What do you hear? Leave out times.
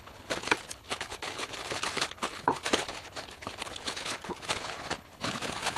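Plastic packaging crinkling and rustling as boat parts are pulled out of their bags, broken up by sharp clicks and knocks of the parts being handled and set down.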